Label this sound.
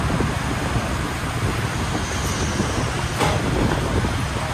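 mechanical hum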